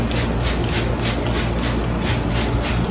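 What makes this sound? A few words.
plastic bag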